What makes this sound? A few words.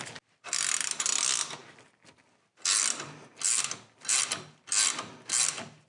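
ratchet wrench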